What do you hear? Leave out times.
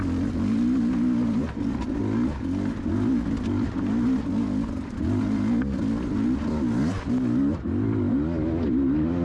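Enduro motorcycle engine being ridden off-road, revving up and down over and over with the throttle.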